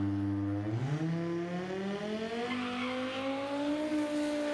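Race car's engine pulling hard off the drag-strip start line: held at steady revs for about a second and a half, then climbing steadily in pitch as the car accelerates away, and levelling off near the end.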